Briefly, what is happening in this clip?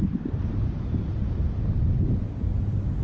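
Wind buffeting the camera microphone over the steady wash of ocean surf.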